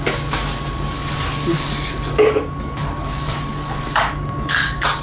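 Handling noises at a wooden desk as a drink can and plastic bag are moved about: a few short knocks and clicks, the loudest about two seconds in, and brief rustles near the end, over a steady faint hum.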